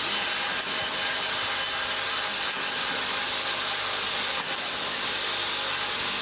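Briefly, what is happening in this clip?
Automatic bottle filling, plugging and capping machine running: a steady mechanical whirr from its motors, conveyor and rotary star wheel, with a few faint clicks.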